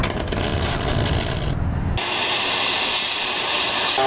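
Cutting torch hissing loudly and steadily as it cuts steel plate. It comes in abruptly about halfway through, after a rougher, lower rubbing noise.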